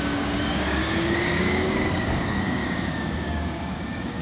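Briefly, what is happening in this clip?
Natural-gas Peterbilt garbage truck with a McNeilus automated side-loader: the engine revs while the hydraulic arm whines up and dumps a cart, with clanks of the cart against the hopper.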